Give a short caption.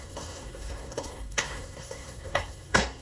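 A wooden spatula stirring and tossing battered, fried aubergine pieces in a wok, with a few sharp scrapes and knocks against the pan.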